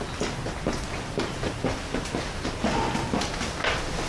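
Footsteps on paving stones, about two steps a second, growing slightly louder as the walker approaches, with a sharper step just before the end.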